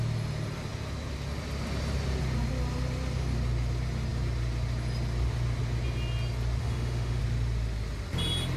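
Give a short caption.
A vehicle engine runs in slow, congested road traffic, its low drone rising and falling in pitch as it speeds up and slows. A few short, high beeps come through now and then.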